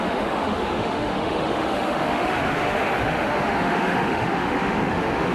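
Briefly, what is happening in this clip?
Baltic Sea surf breaking on a sandy beach, a steady wash of waves mixed with wind on the microphone.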